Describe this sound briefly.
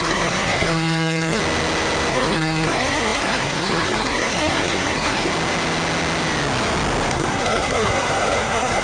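Small aircraft's motor and propeller recorded on board.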